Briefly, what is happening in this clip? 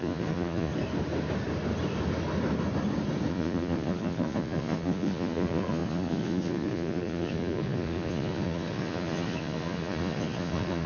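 BNSF covered hopper cars of a grain train rolling past close by: a steady rumble with the wheels clacking on the rails.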